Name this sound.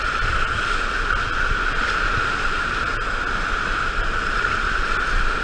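river rapids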